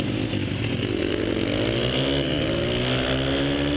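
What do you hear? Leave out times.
Dirt bike engines riding a motocross track.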